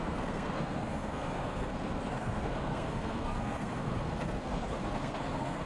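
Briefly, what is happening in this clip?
Norfolk Southern Triple Crown RoadRailer trailers rolling past on their rail bogies, a steady loud rumble with wheel clatter.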